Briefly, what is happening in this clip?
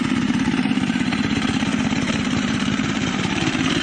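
Walk-behind tractor's engine running steadily as it pulls its tiller through a muddy paddy field, with a fast, even chug.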